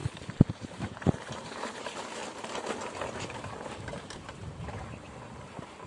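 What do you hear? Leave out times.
Bicycle ridden over a gravel and dirt track: a steady rattle of the frame and tyres on the rough ground.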